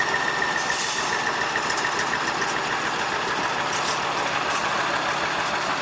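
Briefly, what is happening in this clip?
Tatra 815 8x8 trial truck's diesel engine running under load.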